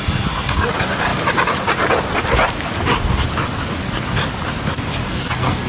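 Dog panting, with short scuffs and taps.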